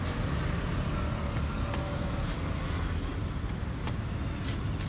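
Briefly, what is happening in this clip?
Steady road traffic noise, with irregular sharp knocks of a cleaver chopping and shaving the husk of a young green coconut on a wooden block.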